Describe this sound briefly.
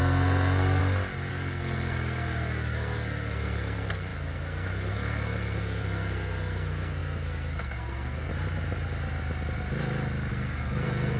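Triumph Speed Twin parallel-twin engine running through its exhaust. The pitch rises and falls repeatedly, with several sudden changes in level, as the throttle is opened and closed.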